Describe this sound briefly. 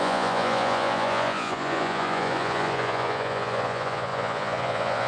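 Kenworth semi's Detroit Diesel Series 60 engine, built to about 1500 hp, running flat out under heavy load while dragging a truck-pulling sled.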